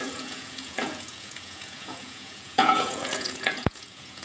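Potato wedges sizzling in hot mustard oil in a kadai while a metal slotted spoon scrapes and knocks against the pan, lifting them out. A few clinks stand out, the loudest about three seconds in.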